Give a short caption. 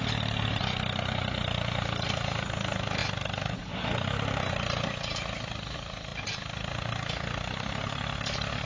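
A small tractor motor running steadily with a low, pulsing drone under a hiss. It dips briefly a few times, with scattered light clicks.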